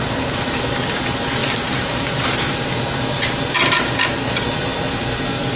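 Steady low mechanical hum, with a short cluster of sharp clicks about three and a half seconds in.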